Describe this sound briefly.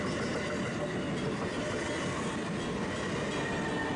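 Amtrak passenger trains.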